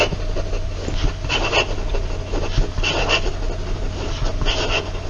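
HongDian 6013 fountain pen with a bent Fude nib scratching across lined notebook paper in quick cursive strokes, a short scratchy stroke sound about every second and a half, four in all.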